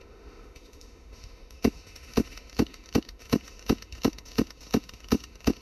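Tokyo Marui MK23 gas airsoft pistol firing about a dozen shots in a steady string, roughly three a second, starting about two seconds in.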